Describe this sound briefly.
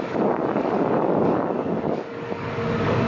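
Hitachi Zaxis 200 excavator working: its diesel engine runs under load with a steady hydraulic whine, rising and falling as the arm moves. The bucket scrapes and knocks repeatedly as it digs soil and loads it into a dump truck bed.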